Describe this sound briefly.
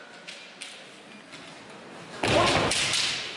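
Kendo exchange: two loud bursts of fencers' kiai shouts with bamboo shinai striking and feet stamping on the wooden floor.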